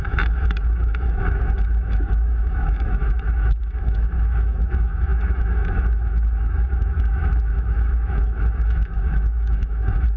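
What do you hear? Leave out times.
Fat bike riding over packed snow, heard through an action camera carried on the moving bike: a steady low rumble of wind and riding vibration, with scattered small knocks and rattles from the trail.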